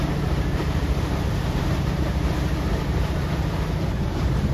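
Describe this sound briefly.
A passenger boat's engines running with a steady low hum, under wind buffeting the microphone and the rush of water along the hull.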